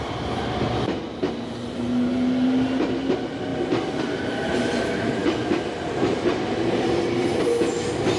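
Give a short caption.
A red Meitetsu electric train running past over the tracks, its steady running noise carrying long wavering tones that slide up and down from the wheels on the rails.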